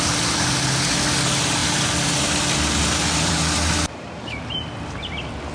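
Outdoor ambience: a steady mechanical hum with hiss that cuts off abruptly about three and a half seconds in, replaced by quieter open-air background with a few short bird chirps.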